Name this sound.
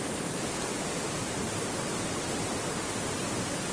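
water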